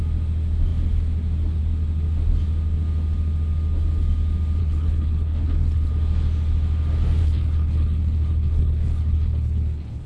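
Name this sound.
diesel railcar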